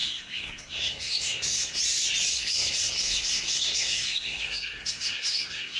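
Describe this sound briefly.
Budgerigars chattering and warbling continuously, a dense stream of rapid chirps and clicks: the courtship chatter of budgies in breeding condition.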